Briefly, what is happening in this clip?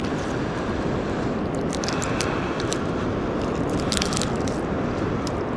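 Water at a calm pebbly shoreline washing and trickling while a freshly killed Dungeness crab is cleaned and rinsed by hand in the sea.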